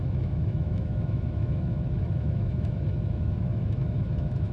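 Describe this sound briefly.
Boeing 737-800's CFM56-7B engines at takeoff thrust, heard inside the cabin over the wing: a loud, steady rumble with a few faint steady hum tones over it, through liftoff and the initial climb.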